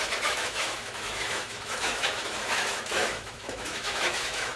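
Inflated 260Q latex twisting balloons rubbing and squeaking against each other as a balloon scrap is worked through a woven balloon hat, in a run of uneven scrapes.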